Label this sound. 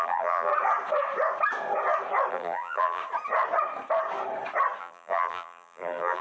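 dog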